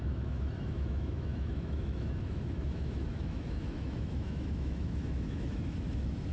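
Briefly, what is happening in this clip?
Freight train cars rolling past on the rails: a continuous clatter and rumble of steel wheels on track.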